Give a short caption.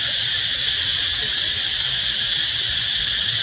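Steady chorus of insects: a continuous high-pitched trilling drone that holds unchanged throughout.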